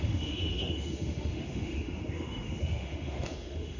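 Low rumble and rattle of a departing passenger train's coaches rolling away over the rails, slowly fading as the train draws off.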